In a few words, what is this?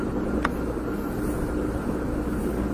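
background noise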